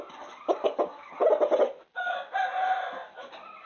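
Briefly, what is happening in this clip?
Rooster crowing and clucking at close range, with groups of sharp clicks in between.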